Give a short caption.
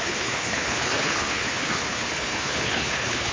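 Fast, silt-laden Gilgit River rushing past a concrete embankment: a steady, unbroken noise of turbulent water and breaking standing waves.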